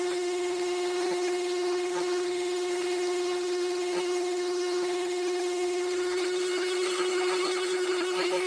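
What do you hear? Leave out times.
3D-printed centrifugal compressor/fan spun by a two-pole furnace draft-inducer motor overdriven from a variable frequency drive at about 390 Hz, some 22,000 RPM, far above its rated 3600 RPM. It gives a loud, steady high whine over a rush of air, the pitch edging slightly higher in small steps.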